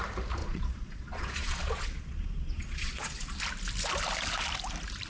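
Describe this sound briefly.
A small hooked bass splashing at the water's surface as it is reeled in toward the boat, in several irregular bouts.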